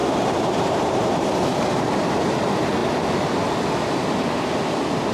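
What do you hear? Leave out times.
Surf on an ocean beach: a steady rush of waves and shallow wash running over the sand.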